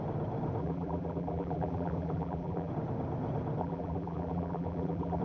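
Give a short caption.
Hino PDG-KV234N2 (Blue Ribbon II) city bus diesel engine idling steadily.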